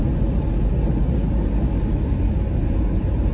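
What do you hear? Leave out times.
Steady cabin noise of a 2021 Porsche Macan S cruising at highway speed, heard from inside the car: tyre and road roar with a low engine drone.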